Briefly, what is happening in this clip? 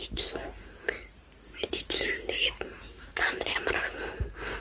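A girl whispering close to the microphone in short, breathy phrases.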